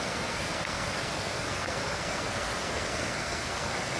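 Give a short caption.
Wide cascading waterfall pouring over stepped rock ledges into a pool, a steady rushing roar of falling water.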